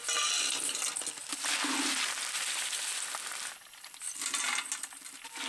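A steel perforated ladle clinks and scrapes against a steel bowl and frying pan, and crisp fried jackfruit chips rattle on the metal as they are scooped out of hot oil, with the oil sizzling. The noise starts suddenly just after the start, drops briefly about two-thirds of the way through, then comes back. The chips are fried crisp and done.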